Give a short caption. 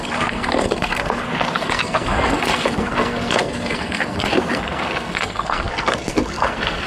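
Kayak paddling on calm water: irregular splashes and drips from the paddle blades, over the steady wash of the bow wave along the hull.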